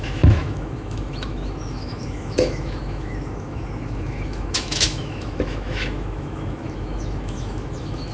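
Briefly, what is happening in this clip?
Pieces of marinated chicken being laid on a foil-lined baking tray: scattered soft slaps and aluminium-foil crinkles, about a dozen, over a faint steady hum.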